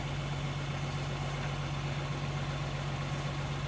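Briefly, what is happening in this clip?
Large diesel engine idling steadily, with a few faint clicks on top.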